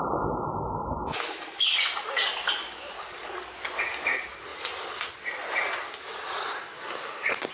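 Steady high-pitched drone of forest insects, with a few short faint chirps over it and two sharp clicks near the end. It comes in abruptly about a second in, after a muffled fading rush.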